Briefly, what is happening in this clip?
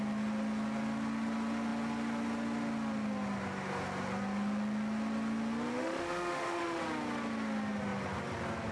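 Airboat engine and propeller running steadily at cruising throttle.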